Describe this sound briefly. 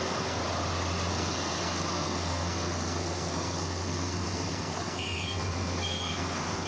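GY4LZ-1.0 crawler combine harvester running at working speed while harvesting wheat: a loud, steady engine drone with the rushing noise of the threshing machinery.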